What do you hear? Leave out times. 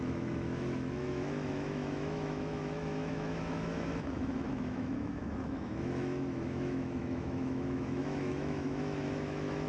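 A dirt late model's CRUSA 604 crate engine, a small-block Chevrolet V8, heard from inside the cockpit at racing speed.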